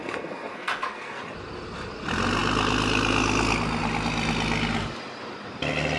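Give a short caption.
Tracked armoured vehicle's engine running as it drives, heard in several stretches that start and stop abruptly.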